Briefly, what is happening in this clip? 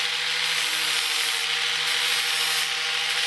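Cheap Harbor Freight electric angle grinder with a sanding disc grinding down the front lip of an ABS plastic dash cap: a steady motor whine over a rough sanding hiss.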